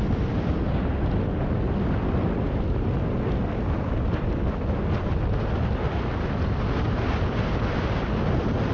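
Wind buffeting the microphone of a camera on the move: a loud, steady rush heaviest in the low end, with no engine note standing out.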